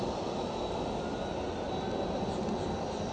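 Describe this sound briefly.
Boeing 747-8 freighter's four GEnx turbofan engines, close by, with a steady whine of several high tones over a broad rush.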